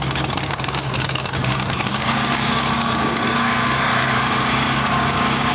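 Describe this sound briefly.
Pickup truck engines idling and being revved.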